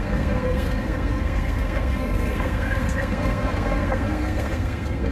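Steady harbour-side outdoor ambience, mostly a low rumble, with a faint short rising whistle about two and a half seconds in.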